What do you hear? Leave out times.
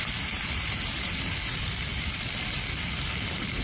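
Slices of pork sizzling steadily in a ridged grill pan as they fry.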